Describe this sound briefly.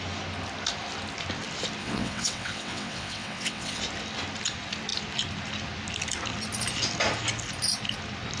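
Fingers mixing rice and chicken curry on a stainless steel plate: scattered sharp clicks and clinks of fingers and a ring against the metal, over a low steady hiss.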